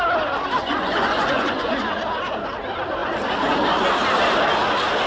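An audience of many people laughing together without a break, swelling about three and a half seconds in and easing off near the end.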